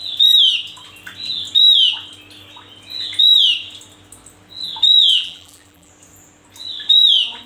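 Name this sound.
white-eye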